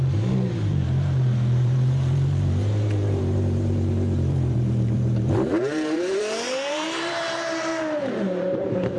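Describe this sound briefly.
Car engine running at low revs with a deep, steady note.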